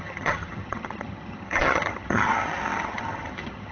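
A field gate being worked from horseback: two sharp knocks of the gate or its latch, about half a second and just under two seconds in, the second louder, then a longer scraping rustle as the gate swings.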